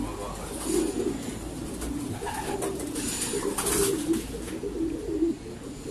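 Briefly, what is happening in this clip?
A loft full of racing pigeons cooing, many low warbling coos overlapping continuously.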